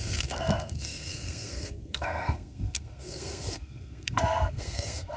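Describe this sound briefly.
Close-miked eating sounds: crisp lettuce leaves rustling and crinkling as they are folded in the hands and dipped, with chewing, in a handful of short noisy bursts.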